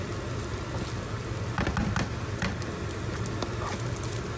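Fried rice sizzling in a pan as it is stirred with a wooden spoon. About two seconds in, the spoon knocks sharply against the pan four times in quick succession.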